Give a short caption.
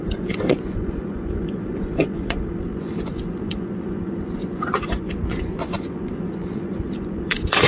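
Lego bricks clicking as they are handled and pressed together: a few separate snaps.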